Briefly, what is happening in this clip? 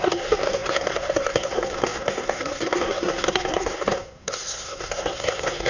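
Wire whisk beating egg and coconut-flour batter in a stainless steel mixing bowl.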